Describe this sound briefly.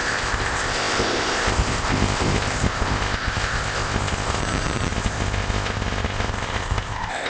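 Motor and propeller of an RC model aircraft, recorded by a camera on board and mixed with wind noise, running steadily at cruise.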